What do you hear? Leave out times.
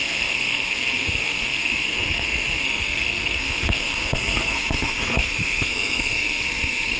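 Steady rush of a small waterfall pouring into a rocky pool.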